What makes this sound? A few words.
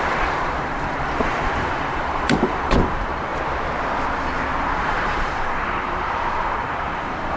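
ambient noise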